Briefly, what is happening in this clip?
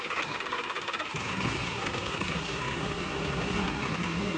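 Sonalika DI-50 RX diesel tractor engine running steadily under load as it hauls a fully loaded trolley through mud.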